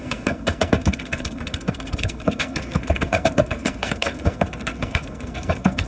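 Ripe bananas being mashed with a utensil in a clear plastic tub: quick, irregular clicks and taps of the utensil against the plastic, several a second.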